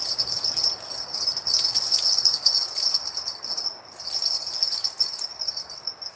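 Night insects chirring steadily in a high, even drone.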